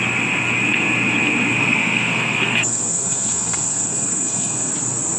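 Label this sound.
insects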